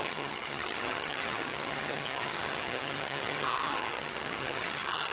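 River water running steadily, with two brief louder noises about three and a half and five seconds in.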